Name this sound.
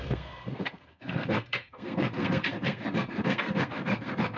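hand saw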